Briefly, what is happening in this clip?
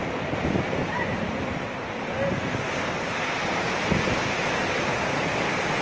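Ocean surf: small waves breaking and washing up a sandy beach in a steady rushing wash, with wind gusting on the microphone.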